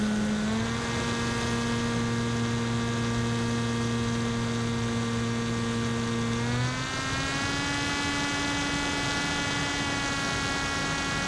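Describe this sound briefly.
NTM 2836 1200kv brushless motor spinning a 10x5 APC propeller on an FX-61 Phantom flying wing, heard from the plane's own onboard camera: a steady propeller drone over a hiss of rushing air.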